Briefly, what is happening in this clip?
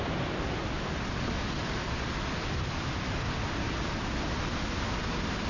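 A large waterfall, Raymondskill Falls, pouring: a steady rushing water noise.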